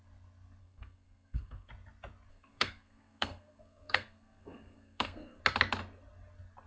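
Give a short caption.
Computer keyboard keys and mouse buttons clicking in irregular taps, a few louder strokes among quieter ones.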